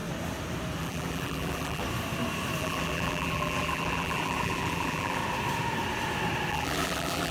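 E657 series electric limited express train pulling into the platform, a low rumble under a motor whine that slowly falls in pitch as it brakes. About six and a half seconds in, the sound changes abruptly to the same train pulling out, with a new steady whine.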